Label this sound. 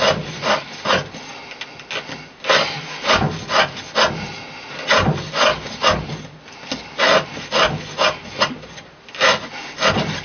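knife shaving wood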